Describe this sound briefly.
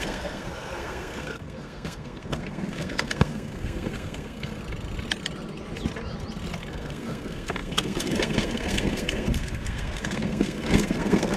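2015 Giant Trance II full-suspension mountain bike ridden over a dirt singletrack: a steady rush of tyre noise with frequent sharp rattles and knocks from the bike over bumps.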